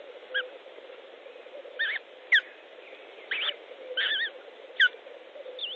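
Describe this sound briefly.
Osprey nest calls.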